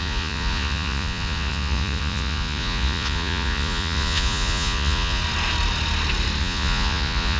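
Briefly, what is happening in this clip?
Quad bike (ATV) engine running steadily under way, with the rumble and hiss of tyres on loose gravel and sand.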